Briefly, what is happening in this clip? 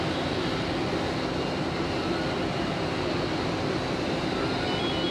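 Fire apparatus engines and pumps running in a steady drone with a constant low hum.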